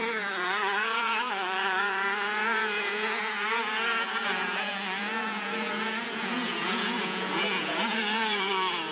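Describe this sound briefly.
Several classic 50cc two-stroke motocross bikes racing, their engines heard together, each revving up and down as the riders work through the track.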